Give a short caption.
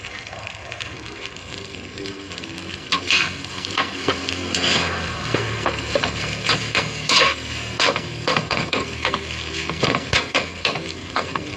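Metal spatula scraping and knocking against a metal wok while stir-frying rice, over a sizzle.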